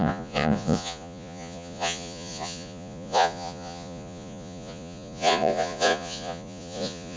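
Knocks and clunks of a bread machine's metal baking pan being lifted out, turned upside down and tapped to free the dough: a quick run of sharp knocks at the start, a few single taps, then another run of knocks about five seconds in.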